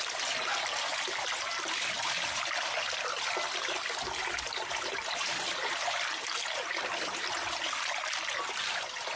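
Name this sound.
water splashing, rooster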